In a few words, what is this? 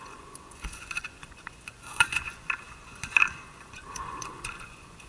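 scuba bubbles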